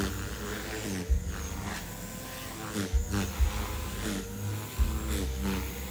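Electric Gaui X3 RC helicopter in flight, its motor and rotors giving a steady whine that shifts in pitch as the pilot works the throttle and pitch. Irregular low thumps come through underneath.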